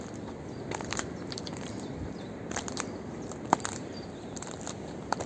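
Footsteps on a fallen tree trunk and dry brushwood: irregular crunches and crackles of bark and twigs under the shoes, with one sharper snap about three and a half seconds in.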